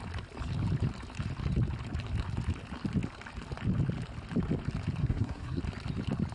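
Water from a wooden fountain spout pouring steadily into a wooden trough, with wind gusting on the microphone in uneven low rumbles.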